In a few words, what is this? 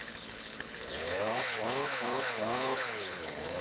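chainsaw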